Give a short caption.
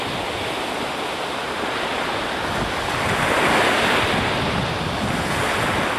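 Wind and harbour water.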